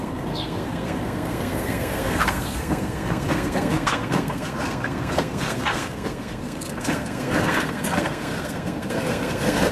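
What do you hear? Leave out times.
Historic Berlin tramcar 2990 of the Große Berliner Straßenbahn running past on its rails, with a steady rumble and irregular clicks and knocks of the wheels over the track.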